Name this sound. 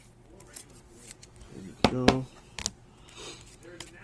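card handling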